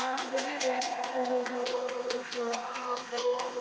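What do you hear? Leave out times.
Hands clapping at a quick, steady beat, with a voice holding long notes at a near-level pitch over the claps.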